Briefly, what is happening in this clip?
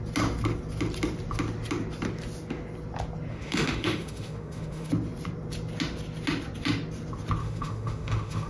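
A brush scrubbing inside an overlock sewing machine's open metal mechanism: irregular light clicks and scratches, with several sharper knocks as it strikes the parts. A faint steady hum sits underneath.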